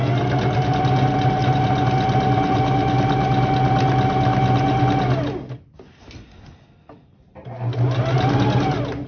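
Electric sewing machine stitching a seam through cloth. It runs steadily for about six seconds, its motor pitch rising as it starts and falling as it stops, then makes two shorter runs of about two seconds each.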